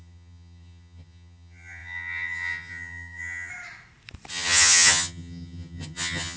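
A rooster crows once, a call of about two and a half seconds starting about one and a half seconds in. Just after it comes a loud burst of hiss-like noise, then a rumble with scattered scuffing and rustling sounds.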